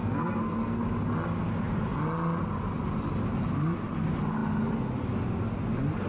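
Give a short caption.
A pack of old saloon banger-racing cars running round a shale oval together, their engines overlapping in a steady drone.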